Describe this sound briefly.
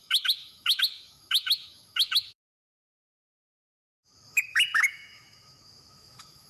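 Caged bulbul (นกดอกแตง) singing loud phrases of quick, sharp, downward-sliding notes.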